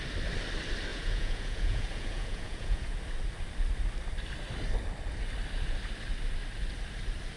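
Small waves washing up and sliding back over a shallow shoreline, with wind buffeting the microphone.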